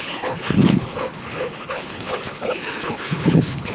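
A dog making a string of short, soft sounds close by, with a dull thump about a second in and another near the end.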